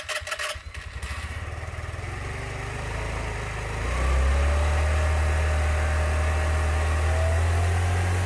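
Carburetted automatic scooter engine started on its electric starter: a second or so of cranking, then it catches and runs. About four seconds in it gets louder and holds a higher steady speed with a slowly rising whine.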